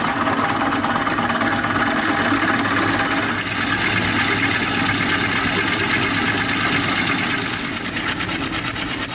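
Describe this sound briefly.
Drill press running with its twist drill cutting a bolt hole through a cast iron bandsaw table support casting.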